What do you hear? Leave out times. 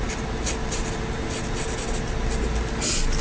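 A pencil sketching on paper: a run of short, light scratching strokes.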